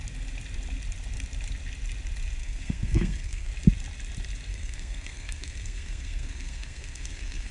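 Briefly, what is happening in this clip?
Underwater ambience: a continuous fine crackling hiss of the sea, with a few short low thumps scattered through it.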